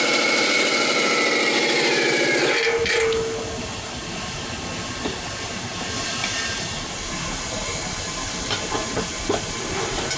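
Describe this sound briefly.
Workshop machine noise.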